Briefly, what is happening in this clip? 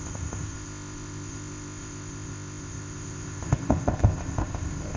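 Small electric airbrush compressor running with a steady drone while water is blasted through the airbrush into its cleaning pot.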